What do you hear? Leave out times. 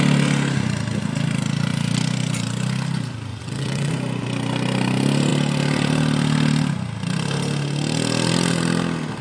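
Massimo MSU-400 UTV's 400cc engine running as the vehicle drives over a muddy dirt track.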